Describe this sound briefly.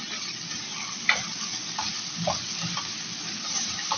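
Diced chicken breast sizzling in a frying pan while a wooden spatula stirs it, with frequent clicks and scrapes of the spatula against the pan.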